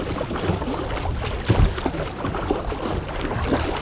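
Water splashing and gurgling against the bow of a moving plastic kayak, with a louder splash about one and a half seconds in.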